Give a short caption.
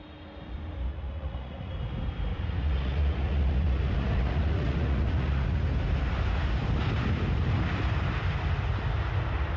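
Boeing 777 landing.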